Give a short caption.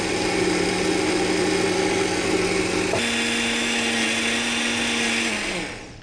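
Countertop jug blender running loud and steady, emulsifying an orange-and-garlic porra purée as olive oil is drizzled in through the lid.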